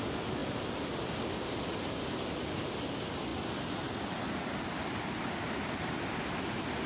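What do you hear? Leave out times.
Rushing water of river rapids and a waterfall.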